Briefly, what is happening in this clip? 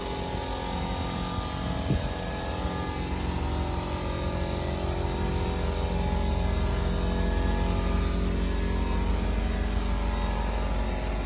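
Portable piston air compressor running steadily under load.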